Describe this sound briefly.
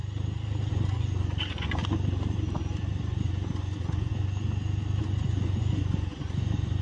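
Bajaj Avenger 220 Street's single-cylinder engine running steadily as the motorcycle rides over a rough gravel track.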